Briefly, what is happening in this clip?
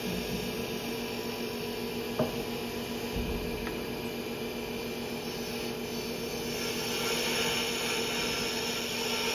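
Wood lathe running with a steady hum while a spindle gouge cuts a taper into the spinning wooden mallet handle.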